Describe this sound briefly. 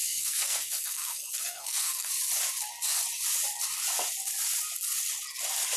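Dry leaves crunching and crackling in irregular handfuls as they are scooped into a black plastic refuse bag, the bag rustling as it is handled.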